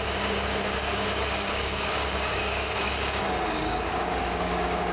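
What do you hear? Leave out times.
Hook-lift truck's diesel engine running steadily while it powers the hydraulic arm tipping a loaded skip bin.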